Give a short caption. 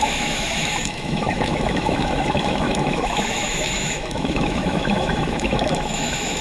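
Underwater sound of a scuba diver's regulator breathing: a continuous bubbling gurgle from the exhaust bubbles.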